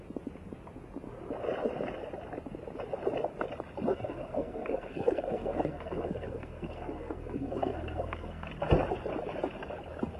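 Water splashing and sloshing around a fishing kayak, irregular and busy, building up about a second in, with a sharp knock on the hull about eight and a half seconds in.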